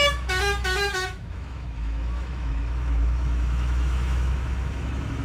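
Dumper truck's horn sounding in about four quick toots, then the truck's engine running with a steady low rumble, heard from inside the cab.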